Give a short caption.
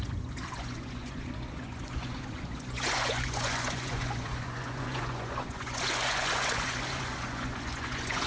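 Small lake waves washing against the shore.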